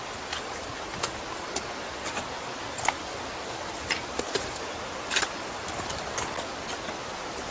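Footsteps clicking and crunching on loose broken rock and shale, irregular steps about one or two a second, over a steady background hiss.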